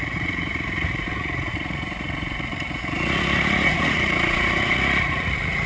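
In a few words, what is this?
dirt bike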